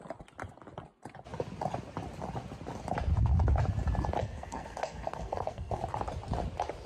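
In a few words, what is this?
horse hooves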